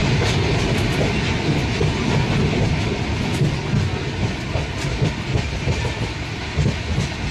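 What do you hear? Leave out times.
Passenger train coaches running on the track: a steady rumble with irregular clicks and knocks of the wheels over rail joints.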